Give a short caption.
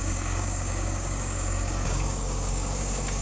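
JCB 3DX backhoe loader's diesel engine running steadily while the backhoe arm digs, with a few sharp knocks and clunks now and then.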